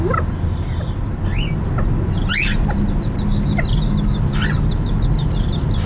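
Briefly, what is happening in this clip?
California quail chicks peeping.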